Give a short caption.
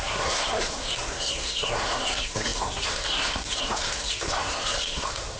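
Chickens clucking, with many short, high, falling chirps repeating throughout, over soft clicks of hands mixing rice on a wooden plate.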